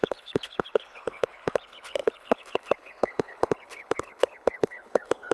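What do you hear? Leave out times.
Korg Electribe ESX-1 sampler playing a long birdsong sample over a steady rhythm of sharp clicks. The bird chirps slide steadily lower in pitch as the part's pitch is turned down.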